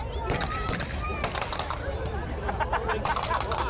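Scattered sharp cracks of blank gunfire, single reports about half a second apart at first, then a quicker run of smaller pops in the second half.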